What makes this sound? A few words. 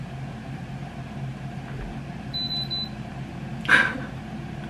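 room tone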